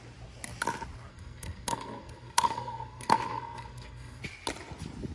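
Pickleball rally: paddles striking the hollow plastic ball in sharp pops, about one a second, each with a short ringing tone. A low steady hum runs underneath.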